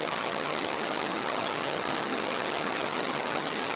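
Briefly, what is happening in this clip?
Small creek rushing and babbling, a steady, unbroken sound of flowing water.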